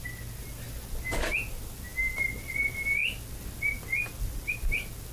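A person whistling a thin, nearly level high note in several short phrases, each ending in a quick upward flick, over low bumping and rustling of blankets being handled; a sharp knock about one and a half seconds in.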